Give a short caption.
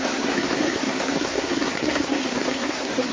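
Small mountain stream trickling and splashing over rocks in a low, steady wash.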